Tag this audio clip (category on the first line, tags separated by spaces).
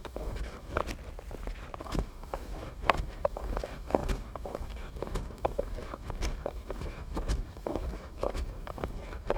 Sound effects > Human sounds and actions
handheld Mono Pouch Tascam Urbain walk Wind-cover WS8